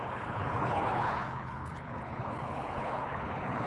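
Cars passing on a multi-lane road, a steady hiss of tyres and engines that swells as a car goes by about a second in, eases off, then builds again as more cars approach.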